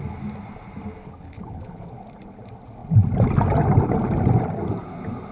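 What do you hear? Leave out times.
Scuba diver breathing through a regulator, heard underwater.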